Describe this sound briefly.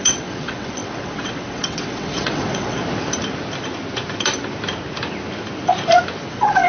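Scattered light metallic clicks and taps from a Brembo brake caliper as the pad retaining pin is worked through the caliper, the brake pads and the retaining clip.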